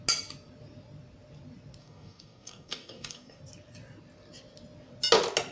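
Metal spoon clinking and scraping against a glass bowl and a plastic mould as pieces of fruit are spooned in: a sharp clink just after the start, a few faint ticks, then a louder clatter near the end.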